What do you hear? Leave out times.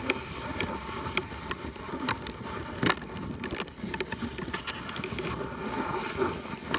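Dog sled running along a packed snow trail behind its dog team: a steady hiss of the runners sliding on snow.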